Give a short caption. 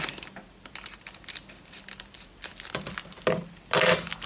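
Thin plastic packaging crinkling and rustling in the hands as a small packet from a diamond-painting kit is opened.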